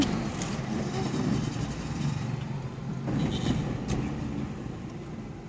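Steady low rumble inside the cabin of a running car, with a single sharp click a little over three and a half seconds in.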